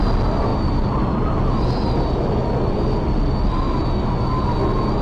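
Storm wind roaring steadily across a container ship, with a faint wavering whistle above the roar.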